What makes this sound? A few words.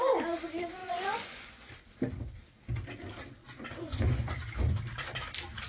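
handling noise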